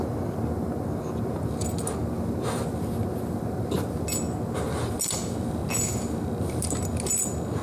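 Metal tag on a Great Pyrenees puppy's collar jingling in a few short clinks as she moves her head and shifts on the floor, loudest a little past halfway and again about two seconds later.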